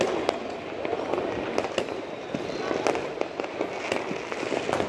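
Fireworks going off across a city: a continuous din of many distant bangs and crackles, with louder single bangs every second or so.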